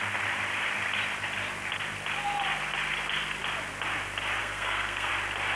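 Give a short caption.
Large arena crowd applauding between points.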